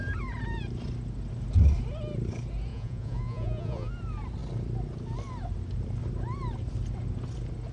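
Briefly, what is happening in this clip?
A cat purring steadily.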